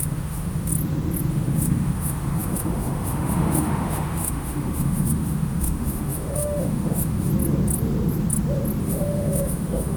Colchester, Colchester, Essex, UK - Crickets in the Bushes
Sounds of crickets, cars, this was made on route to a site of interest I wanted to record.